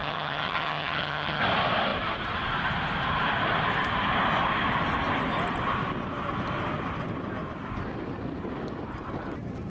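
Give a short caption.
A six-ship formation of L-39 Albatros jet trainers passing overhead, their turbofan engines a loud rushing jet noise with a high whine.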